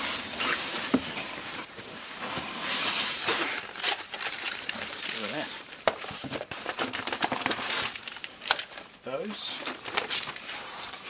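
Cardboard shipping box and its corrugated divider insert being handled and pulled apart, with plastic antistatic parts bags crinkling. It is a continuous irregular rustling and scraping with many sharp clicks and knocks.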